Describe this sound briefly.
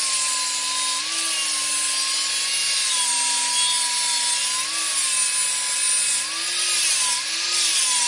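Wood lathe running, its motor whine dipping and recovering in pitch several times as the tool loads the spinning wood, over a steady hiss of the tool cutting.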